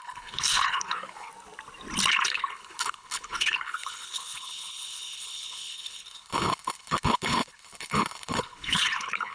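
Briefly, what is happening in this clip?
Scuba diver breathing through a regulator underwater.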